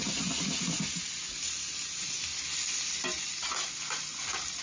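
Fresh spinach sizzling in a hot frying pan in rendered burger fat and juices, with the pan shaken and the leaves tossed during the first second. A few sharp clicks follow after about three seconds.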